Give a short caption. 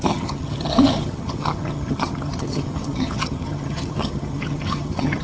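Chow Chow chewing a treat: irregular crunches and mouth clicks.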